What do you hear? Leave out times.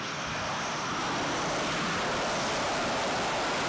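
Very loud jet aircraft engine roar on a carrier flight deck.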